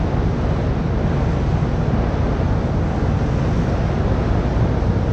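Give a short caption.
Steady rush of wind on the microphone and moving seawater, with a constant low rumble underneath, even and unbroken throughout.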